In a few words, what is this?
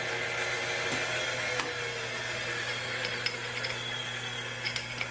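tool grinder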